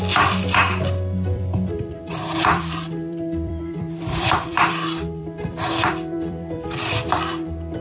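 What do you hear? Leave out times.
Knife dicing an onion on a wooden cutting board.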